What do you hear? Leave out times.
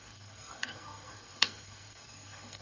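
Metal spoon clinking against a ceramic plate while chopping up soft roasted eggplant flesh.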